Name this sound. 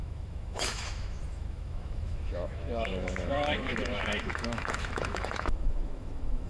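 golf club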